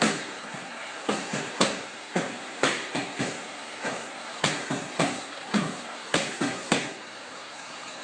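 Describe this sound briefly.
Boxing gloves striking focus mitts in quick combinations: about twenty sharp smacks in runs of two to four, with short pauses between runs.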